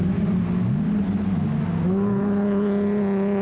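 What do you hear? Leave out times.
Off-road race buggy engines running hard as the buggies pass.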